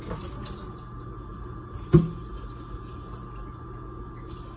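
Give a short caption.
Scattered knocks and clatter of kitchen things being handled at the counter and sink, including a metal baking pan, over a faint steady hum. One knock comes early.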